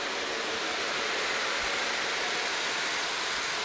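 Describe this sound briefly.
Lionel model train running on its track: a steady whirring rumble of the motor and metal wheels rolling on the rails, heard close up.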